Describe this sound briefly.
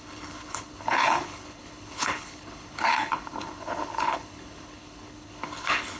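Kitchen knife cutting apple pieces on a plastic chopping board as the cores are cut out.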